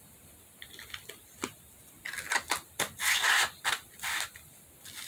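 Handling noises: a few light clicks, then a run of short scratchy rustling bursts as small plastic cosmetic jars and packaging are handled.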